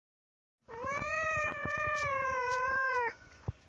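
A tabby kitten meowing: one long meow of a little over two seconds, starting about a second in.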